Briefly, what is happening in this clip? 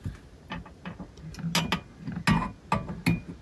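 Kindling wood snapping and crackling as a campfire is being lit.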